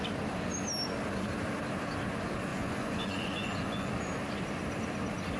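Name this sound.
ambience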